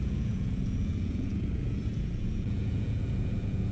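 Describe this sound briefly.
TGB Blade 1000 quad's V-twin engine running under way at low speed, its note rising and falling a few times as the throttle is opened and closed.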